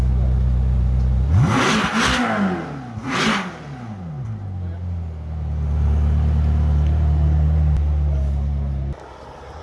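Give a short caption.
Ferrari California's V8 idling.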